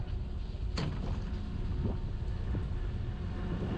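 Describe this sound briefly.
Chairlift machinery running.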